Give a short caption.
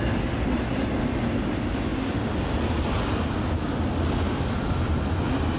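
Double-stack container freight train passing close by: a loud, steady rumble of rolling wheels with scattered clicks and clanks from the rails.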